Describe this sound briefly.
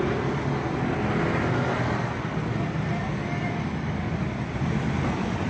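Street traffic: motor vehicle engines running and passing.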